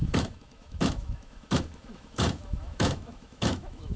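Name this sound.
knocking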